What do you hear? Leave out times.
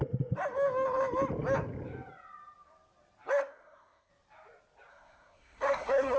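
A flock of gulls and other waterbirds calling.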